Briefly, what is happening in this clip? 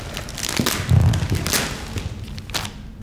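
Gift wrapping paper crinkling and tearing as a present is unwrapped by hand: irregular rustles with several louder rips.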